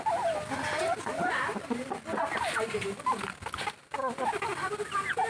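Aseel chickens clucking, a run of short calls that breaks off briefly a little past three and a half seconds in and then resumes.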